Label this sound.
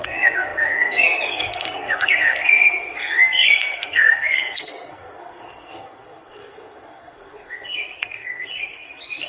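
blackbird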